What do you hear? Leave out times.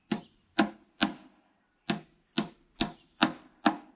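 Small hammer driving little finish-type nails into a dovetailed wooden beehive box.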